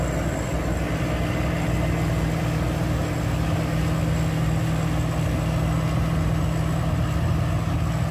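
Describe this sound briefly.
Tracked rice combine harvester built by P. Charoen Phatthana, its diesel engine running steadily under load while harvesting rain-flattened rice.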